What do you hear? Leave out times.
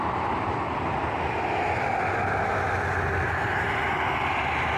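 Boeing 757 jet airliner on landing approach.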